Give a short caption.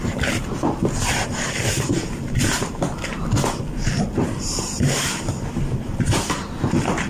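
Hands pressing and rubbing crumbly pastry dough in a plastic mixing bowl, making irregular squishing and rustling strokes.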